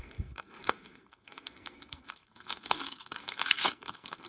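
Panini trading-card pack's wrapper crinkling and being torn open by hand. The crackly rips are loudest in the second half.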